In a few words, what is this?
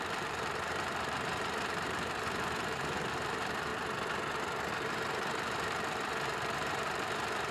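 tractor engine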